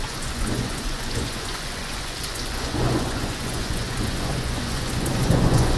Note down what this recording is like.
Recorded on a roofterrace. Thunder: Rose ringed parakeets and pigeons are eating but eventually they flee the rain that turns into hail a few minutes later. You can also hear the Carillon of the Grote Kerk. Binaural recording.